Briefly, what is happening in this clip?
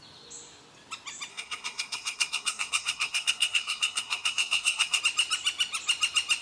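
A woodpecker calling.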